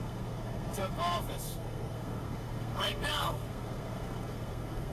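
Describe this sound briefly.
Steady low drone of a semi truck's engine running, heard from inside the cab, with a man's voice speaking in short bits over it.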